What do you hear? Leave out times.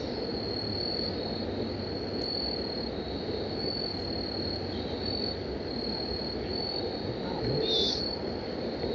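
Insects chirring in a steady, evenly pulsing high trill, over an even low hiss of outdoor background, with a few short higher chirps now and then.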